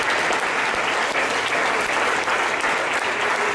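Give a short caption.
Audience applauding steadily after a speech, a long ovation, with a few brief voices calling out over the clapping.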